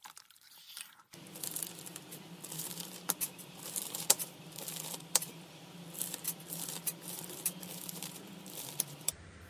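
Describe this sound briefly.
Slime squeezed, stretched and poked by hand.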